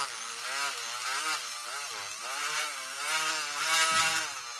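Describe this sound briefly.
Handheld rotary tool spinning a felt polishing wheel against the metal bell of a Littmann stethoscope chest piece; the motor's whine wavers continually up and down in pitch.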